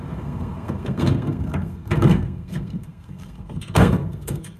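Aluminium diamond-plate cargo box shifted into place against a van's steel rear door: irregular scraping and knocking of metal, with a sharp knock about four seconds in.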